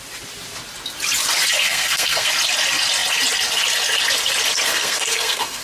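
Water pouring from a clay pot into a metal wok: a steady splashing stream that starts about a second in and stops near the end.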